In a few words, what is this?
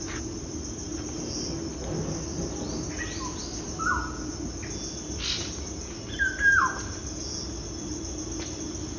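bird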